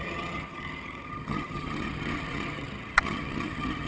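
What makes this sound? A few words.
ATV engine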